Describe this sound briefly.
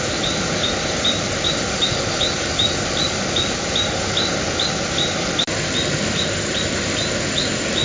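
Rural outdoor ambience.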